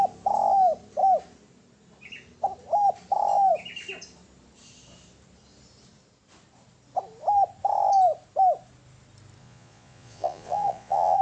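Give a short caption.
Spotted dove (derkuku) cooing.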